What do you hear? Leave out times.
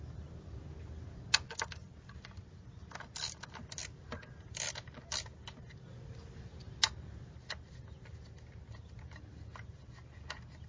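Socket ratchet clicking in quick runs while loosening the ignition coil bolts.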